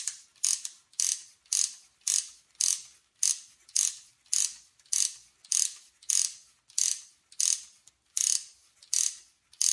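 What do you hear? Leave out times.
Wooden ratchet of a Ugears Truck UGM-11 mechanical model being wound up by hand, charging its rubber-band motor.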